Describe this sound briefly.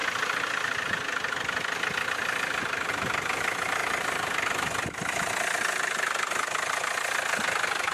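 Vintage tractor engine running steadily while it pulls a plough, loud and close.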